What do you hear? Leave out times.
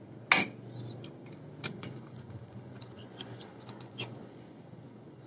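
A handful of sharp clicks.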